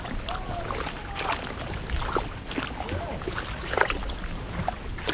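Pakayak Bluefin 142 hardshell kayak paddled through a thick floating mat of salvinia: a steady rustling swish with irregular crackles and clicks as the hull pushes through the weed.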